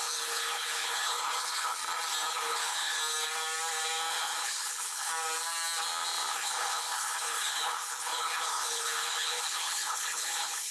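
A DeWalt 20V cordless reciprocating saw with a Diablo bi-metal blade running steadily as it saws through the triple-layer hardened strip steel of a Catstrap on an exhaust pipe, a steady whine whose pitch wavers with the strokes. The hardened steel is wearing the blade dull.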